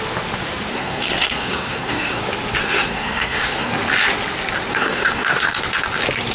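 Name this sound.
ocelot chewing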